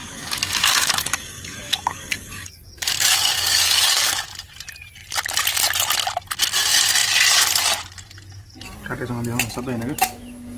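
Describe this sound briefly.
Freshwater snails being stirred and scooped by hand in a steel bowl of water while they are washed: shells clattering against each other and the bowl, with water sloshing, in four bursts, the first the longest.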